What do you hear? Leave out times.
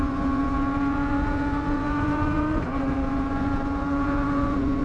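Kawasaki ZX6R's inline-four engine through an Austin Racing GP1R aftermarket exhaust while riding.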